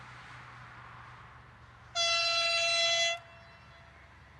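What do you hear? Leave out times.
A train sounds one long warning blast.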